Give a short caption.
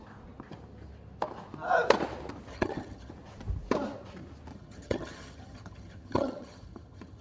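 Tennis rally on a clay court.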